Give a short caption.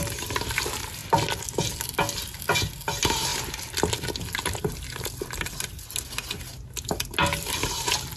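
A wooden spoon stirring sliced onions and carrots in a thick sauce in a stainless steel stockpot, scraping and clicking against the pot, over a soft sizzle from the hot pan.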